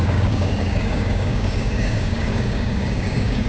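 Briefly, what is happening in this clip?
Double-stack intermodal freight train's loaded well cars rolling past: a steady, loud noise of steel wheels on the rails.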